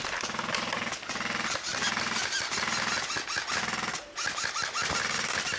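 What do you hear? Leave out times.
Airsoft guns firing on full automatic: a fast, even mechanical rattle in two long bursts.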